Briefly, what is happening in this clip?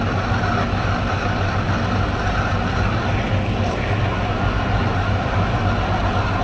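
Hot air rework station blowing steadily on a phone's MediaTek CPU to reflow its solder at 300 to 330 °C, a steady hiss of air over a low hum.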